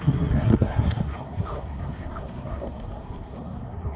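Indistinct voices talking at a distance, with low rumbling thumps on the microphone, loudest in the first second.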